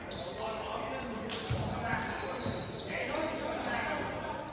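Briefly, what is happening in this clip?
Basketball bouncing on a hardwood gym floor.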